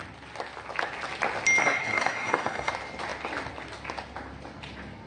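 Audience clapping as a graduate is called up for her certificate. It swells about a second in and thins out over the next few seconds. A thin steady high tone sounds for about a second and a half near the middle.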